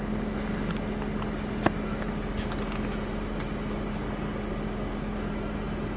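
Car running, heard from inside the cabin as a steady hum with a faint high whine, and a single click about one and a half seconds in.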